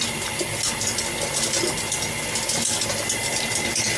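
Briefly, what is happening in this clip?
Small clicks and taps of food pieces and fingers on a ceramic plate as a dish is put together, over a steady electrical hum.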